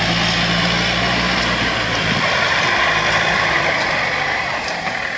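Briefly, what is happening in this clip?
Tractor diesel engine running steadily under load as the tractor pushes through deep paddy mud.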